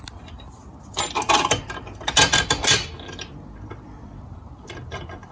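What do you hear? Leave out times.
Steel rear axle of a Sinnis Terrain 125 motorcycle being slid out through the wheel hub and swingarm by hand.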